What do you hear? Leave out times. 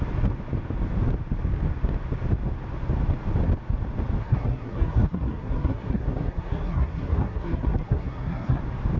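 Wind buffeting the microphone of a car-mounted camera at highway speed, mixed with the car's road and tyre noise: a loud, steady, low rumble that flutters constantly in level.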